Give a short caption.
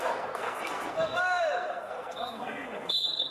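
Live sound of a small-sided football match on an indoor artificial pitch.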